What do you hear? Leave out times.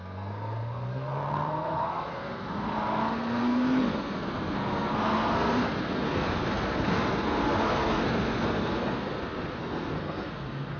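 Motorcycle engine accelerating through the gears, its pitch climbing and dropping back at each upshift, with wind rush loudest at speed.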